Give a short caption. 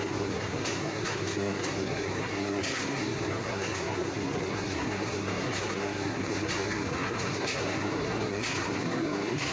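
LG front-loading washing machine in its wash cycle, the drum turning wet laundry through water. A steady motor hum runs throughout, with irregular sharp knocks as the load drops inside the drum.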